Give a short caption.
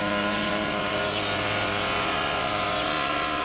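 Gas-powered Generac 3100 PSI pressure washer's engine running steadily at constant speed.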